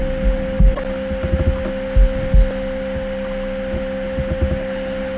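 Steady background hum: a clear mid-pitched tone with fainter lower tones beneath it, broken by a few soft low thumps about a half, two and two and a half seconds in.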